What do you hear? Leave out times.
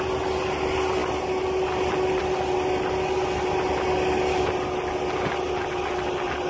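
Small motorboat's engine running steadily under way, a constant hum over the rush of wind and water.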